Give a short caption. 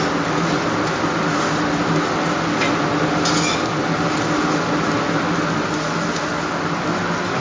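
Mysore masala dosa sizzling on a hot iron griddle, with a metal spatula scraping and tapping on the griddle every so often, over a steady kitchen hum.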